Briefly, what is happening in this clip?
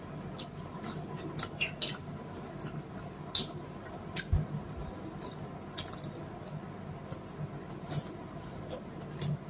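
Mouth sounds of eating chow mein noodles.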